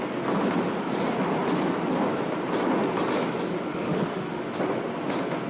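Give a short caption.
Running noise inside a Fukuoka City Subway 1000N series train car under way: a steady rumble of wheels on rail with the clickety-clack of rail joints.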